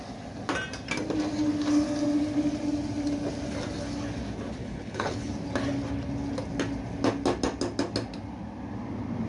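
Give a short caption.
Metal spoon stirring in a metal pressure cooker, clinking and scraping against its sides in runs of quick knocks.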